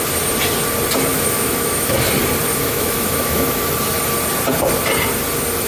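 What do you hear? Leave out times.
Steady hum of a factory hall, crossed by a few scattered metallic knocks and clanks.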